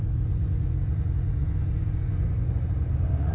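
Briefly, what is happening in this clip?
Snowmobile engine running at a steady cruising speed.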